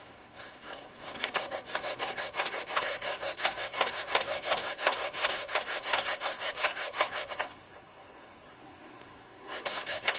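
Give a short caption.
Hand-sanding rusted metal on a Honda HRZ216 mower's transaxle housing with a small piece of sandpaper.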